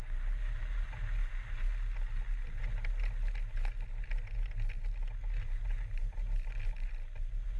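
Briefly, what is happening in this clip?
BMW 320 race car driving fast over a snow and ice track, heard through an exterior-mounted camera: a heavy, steady wind rumble on the microphone over the engine and tyre noise.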